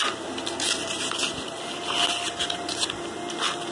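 Hands handling and pressing craft-foam petals onto a flower while hot-gluing them: soft rustling and scattered small clicks, one sharper click a little past two seconds in.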